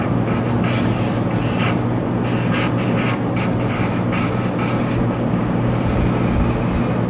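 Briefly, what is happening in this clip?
Sharpie marker tip drawing on paper over a clipboard: irregular rubbing strokes as the line is drawn, over a steady low hum.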